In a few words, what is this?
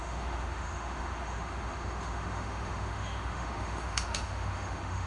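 ambience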